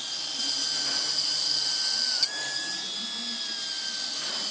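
Electric power tool running at speed with a steady high whine. About two and a half seconds in, the pitch dips briefly with a click.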